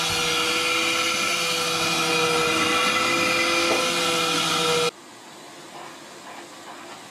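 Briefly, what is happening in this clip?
A vacuum cleaner running with a steady whine whose pitch wavers slightly as it is run over a cat's fur.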